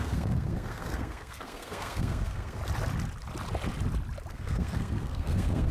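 Wind gusting on the microphone over sea water sloshing around someone wading, coming and going in uneven surges.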